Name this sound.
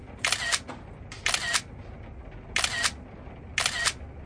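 phone camera shutter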